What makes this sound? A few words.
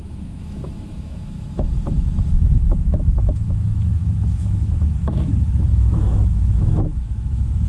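rumble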